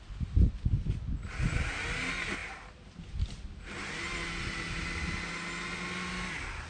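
STIHL MSA 160C battery-powered chainsaw running in two bursts as it cuts brush and small trees: a short one about a second in, and a longer one of about three seconds from about three and a half seconds in. Its electric motor gives a steady whine with no engine note. A few low thumps come before the first burst.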